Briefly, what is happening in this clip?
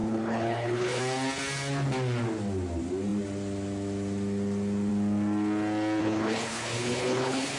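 Supercharged Honda K20 engine in a Civic EG hatch on a chassis dyno, making two full-throttle pulls.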